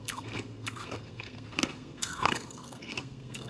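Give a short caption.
Ice being bitten and crunched between the teeth right at the microphone: a long run of sharp crunches.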